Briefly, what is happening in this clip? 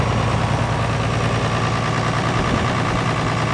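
Farmall 1206 Turbo tractor's turbocharged six-cylinder diesel engine idling steadily.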